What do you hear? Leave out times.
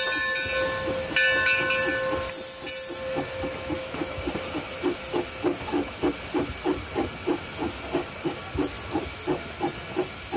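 A Mason Machine Works 0-6-4T Mason Bogie steam locomotive heard from inside its cab: steam hissing on and off.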